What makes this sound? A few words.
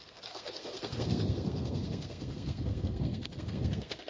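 water sloshing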